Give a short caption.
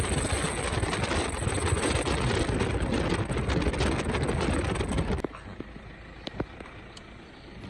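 Wind and road noise of a car driving along a country road, heard from inside the car.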